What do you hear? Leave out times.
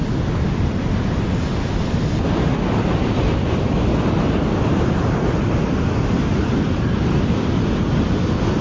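Rough ocean surf breaking on a beach, a steady heavy wash, with wind buffeting the microphone.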